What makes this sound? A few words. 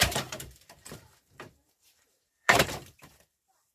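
impact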